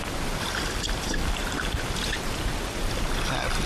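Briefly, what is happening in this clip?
Water lapping and splashing against a kayak hull.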